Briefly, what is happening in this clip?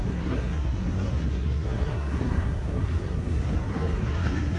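Freight train cars, boxcars and covered hoppers, rolling past: steel wheels on the rails make a steady, heavy low rumble.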